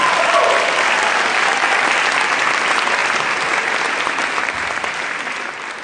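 Audience applauding steadily, the clapping tapering off near the end.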